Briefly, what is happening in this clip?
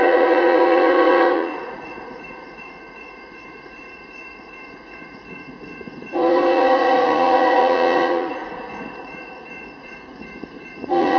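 Diesel locomotive's multi-chime air horn sounding for a grade crossing.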